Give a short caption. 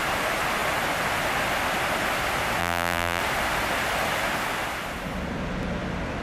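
Water pouring over a long, low lake weir in a steady rush.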